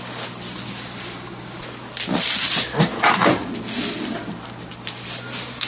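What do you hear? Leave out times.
Goats moving about in a straw-bedded wooden stall: faint rustling and small knocks.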